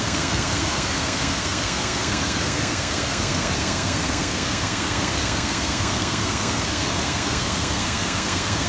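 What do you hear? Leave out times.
A waterfall pouring into its plunge pool: a steady rush of falling water, an even noise spread across low and high pitches that holds constant throughout.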